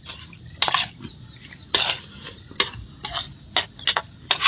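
Metal spoon stirring food in a ceramic bowl, clinking against the bowl about eight times at irregular intervals, with some short scraping smears. Faint bird chirps are heard behind it.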